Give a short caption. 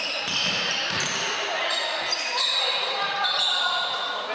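Many voices chattering and echoing in a sports hall, with a basketball bouncing on the wooden court a few times.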